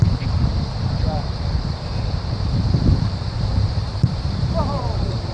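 A ball kicked twice: a sharp thump just after the start and a louder one about four seconds later, each the strike of a kicker's foot on the ball.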